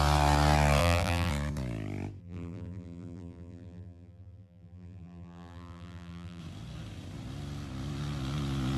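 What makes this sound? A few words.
dirt bike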